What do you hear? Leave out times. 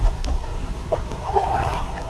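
Paddle strokes and water splashing around a small boat moving through the marsh.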